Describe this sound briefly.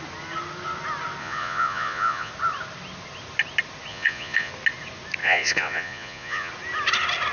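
Turkey yelping.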